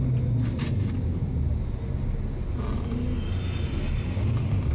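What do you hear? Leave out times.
Steady low engine and road rumble of a moving vehicle, heard from on board.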